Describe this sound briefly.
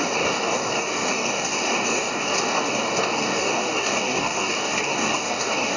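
Outboard motor of a small aluminum boat running steadily while the hull pushes through thin, broken lake ice, with water rushing past.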